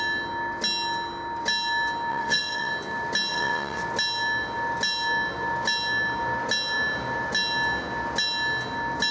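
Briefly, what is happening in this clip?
Level-crossing warning bell ringing with even, rapid strokes over a steady ringing tone while the crossing barriers come down.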